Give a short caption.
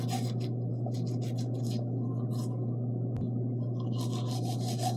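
Toothbrush bristles scrubbing teeth, a rasping back-and-forth that stops and starts with short pauses, over a steady low hum.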